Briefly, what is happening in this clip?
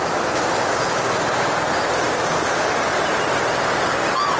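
A black swan giving a few short honks.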